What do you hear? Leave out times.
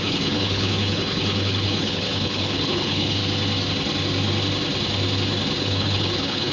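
Blown film extrusion plant running.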